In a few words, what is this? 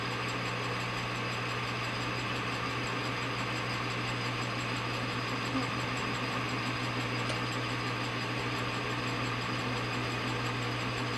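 lathe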